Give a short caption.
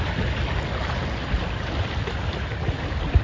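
Water rushing and splashing along a small boat's hull as it moves through choppy water.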